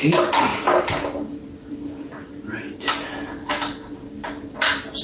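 A handful of light clicks and knocks from objects being handled, the loudest cluster about half a second in, over a faint steady electrical hum.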